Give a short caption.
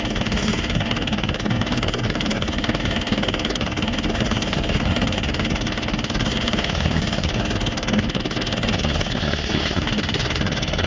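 A boat's engine running steadily while under way: a constant low hum with an even rushing noise over it.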